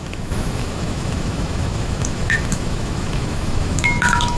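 A ceramic soup spoon scooping chicken soup from a glass bowl: one clink against the glass about halfway, then several quick clinks near the end with the bowl ringing briefly, and soup dripping back into the bowl.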